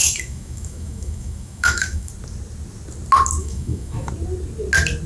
Sound effects > Natural elements and explosions
WATRDrip Bathtub Dripping Nicholas Judy TDC
A bathtub dripping.